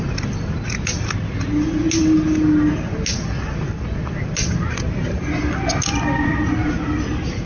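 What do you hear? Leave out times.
Rabbit biting and chewing a piece of raw radish: about a dozen sharp, crisp crunches at irregular intervals.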